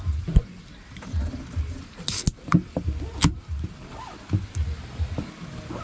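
Beer cans being cracked open: a sharp pull-tab pop with a short fizz about two seconds in, then a second crack about a second later.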